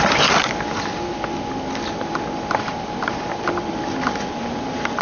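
Plastic action figures and clear plastic packaging being handled: a short flurry of rustling and clicks at the start, then faint light ticks, and a single sharp click near the end.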